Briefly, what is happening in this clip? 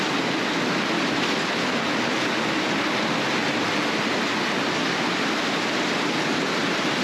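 Torrential rain pouring down in a steady, unbroken rush.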